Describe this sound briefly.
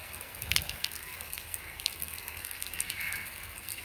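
Light rain pattering outdoors.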